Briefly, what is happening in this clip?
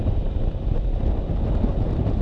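Yamaha MT-09's three-cylinder engine heard on the move through heavy wind noise.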